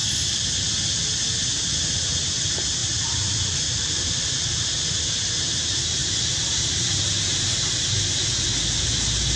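Steady high-pitched drone of forest insects, with a low rumble underneath that swells slightly near the end.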